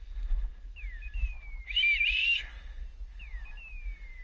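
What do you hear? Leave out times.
A hunting dog's beeper collar sounding its raptor-cry signal.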